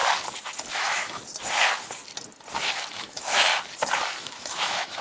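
Raw ground beef, panko crumbs and egg being kneaded by hand in a stainless steel bowl: a rhythmic wet squelching, a squish every half second to second as the fingers squeeze through the mix.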